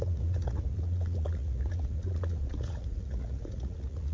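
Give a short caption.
Fishing kayak on open water.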